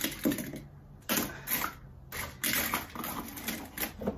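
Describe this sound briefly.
Irregular clicks and light clatter of small tools and electrical parts being handled during panel wiring.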